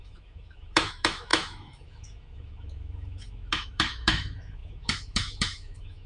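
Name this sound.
hdd caddy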